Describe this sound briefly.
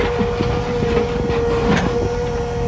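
JCB backhoe loader's diesel engine running under working load with a steady whine.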